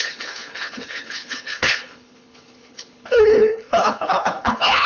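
Men laughing at a joke's punchline: breathy laughter, one sharp smack about two seconds in, a short lull, then louder bursts of laughter from about three seconds on.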